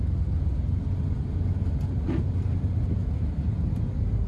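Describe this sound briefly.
Steady low rumble inside the cabin of a Smart Fortwo 451 CDi driving on a snowy road: its small three-cylinder diesel engine running under way, mixed with tyre and road noise.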